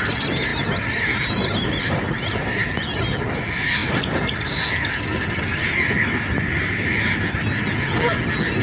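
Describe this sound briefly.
Marsh bird chorus: a continuous mix of other birds calling.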